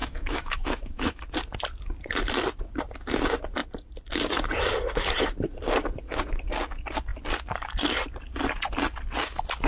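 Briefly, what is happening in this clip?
Close-miked eating: rapid crisp crunches from biting into and chewing crunchy food.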